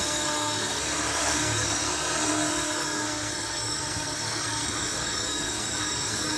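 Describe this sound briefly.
Align T-Rex 450 V2 electric radio-controlled helicopter flying, its motor and main rotor giving a steady high whine with several held tones.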